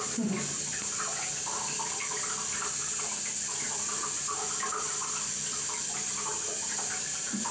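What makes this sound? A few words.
handling noise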